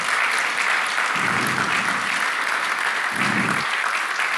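A congregation applauding: many hands clapping together in a steady, dense patter.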